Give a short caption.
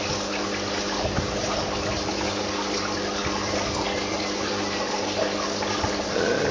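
Small submersible aquarium pump running: a steady electric hum under continuous splashing and trickling water where its outflow churns the surface.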